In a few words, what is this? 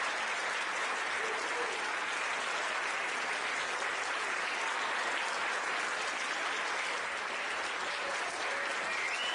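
applause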